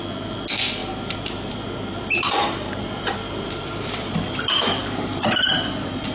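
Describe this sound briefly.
Pet monkey giving many short, high squeaks and chirps, mixed with sharp clicks and clatter, over a steady low hum.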